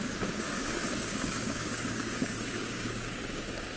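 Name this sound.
fountain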